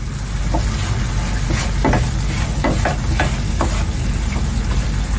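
Wooden spatula stirring a thick tomato-onion masala in a non-stick frying pan: a handful of sharp clicks and scrapes of wood on the pan, bunched between about two and four seconds in, over a low steady hum.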